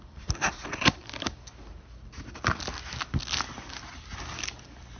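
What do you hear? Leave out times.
Packing tape being ripped off a cardboard shipping box and the flaps pulled open, in a series of sharp tearing and scraping strokes.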